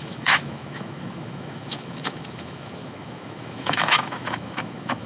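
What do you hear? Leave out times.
Clear blue Daiso jelly slime squeezed and worked by hand, giving a string of sticky clicks and pops, with styrofoam pressed into it crunching and crackling.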